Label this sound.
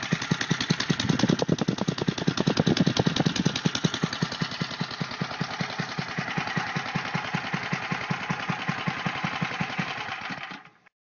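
small engine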